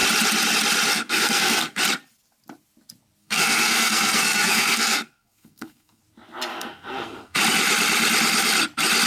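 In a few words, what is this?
sewing machine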